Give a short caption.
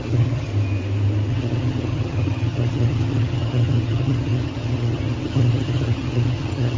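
Cornflour-coated potato fries sizzling in hot oil in a kadai, an even hiss with faint crackles, over a steady low hum.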